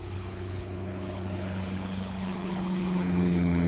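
Single-engine propeller light airplane flying low overhead. Its engine drone grows louder and drops in pitch near the end as the plane passes.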